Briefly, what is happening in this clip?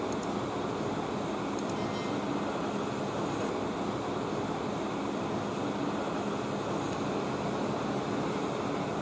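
Boeing 787-9 Dreamliner's twin jet engines at takeoff power: a steady roar with a low hum beneath it, through the takeoff roll and steep climb-out.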